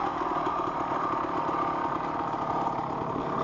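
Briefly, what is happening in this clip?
Yamaha YZ250 two-stroke single-cylinder dirt bike engine riding a trail, its pitch rising and falling repeatedly as the throttle is opened and closed.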